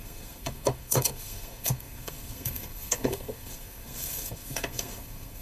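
Handling at a domestic sewing machine: a few light, irregularly spaced clicks and taps, with a sharper cluster about half a second in. There is no steady motor run.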